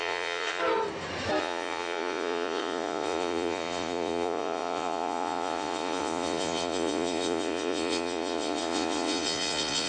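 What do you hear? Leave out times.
Grade-crossing bells ring steadily while an approaching train sounds its multi-chime air horn in a series of long blasts and a short one.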